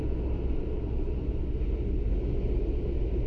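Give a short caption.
Alstom Coradia Lint 41 diesel railcar running at a steady speed, heard from the driver's cab: a steady low engine drone with the rumble of the train on the track.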